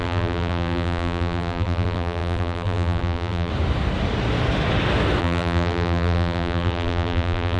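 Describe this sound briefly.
Long freight train of autorack cars rolling past: a loud, steady rumble of steel wheels on the rails.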